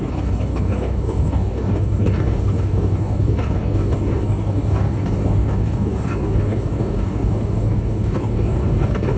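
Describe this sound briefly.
Semi truck driving on the highway.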